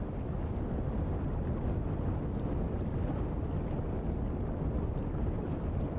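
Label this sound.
noise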